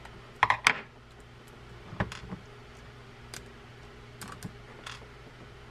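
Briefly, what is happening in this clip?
Scattered small metallic clicks and taps as steel screws are backed out of a Daiwa Saltist 30HA baitcasting reel's side plate with a screwdriver and set down on a wooden bench.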